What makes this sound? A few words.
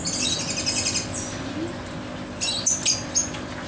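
lovebird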